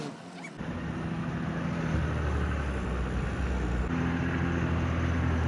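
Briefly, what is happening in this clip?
A heavy vehicle's engine running.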